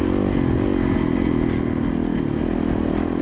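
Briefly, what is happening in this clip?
Yamaha dirt bike engine running steadily under way on a dirt trail.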